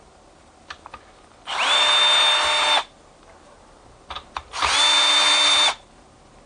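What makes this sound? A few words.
cordless drill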